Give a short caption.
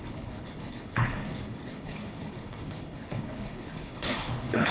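Felt-tip markers scratching faintly on paper as two children colour, with several sharp clicks and taps.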